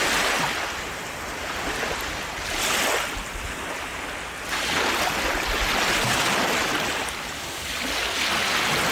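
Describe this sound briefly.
Small waves breaking and washing up a sandy beach.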